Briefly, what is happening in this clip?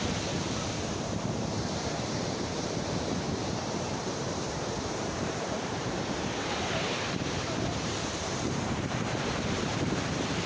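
Ocean surf breaking on a sandy beach.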